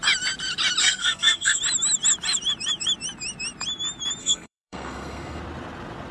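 A fast run of high, squeaky animal calls with warbling, wavering notes. They cut off abruptly about four and a half seconds in, and a steady low whirring hum follows.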